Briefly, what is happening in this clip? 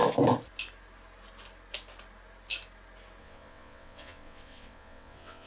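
Cordless drill-driver motor whining as it turns screws in the scale's base.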